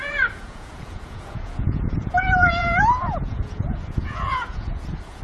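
Female Eclectus parrot calling three times: a short arched call, then a longer held call that bends up and drops off at its end about halfway through, then another short call.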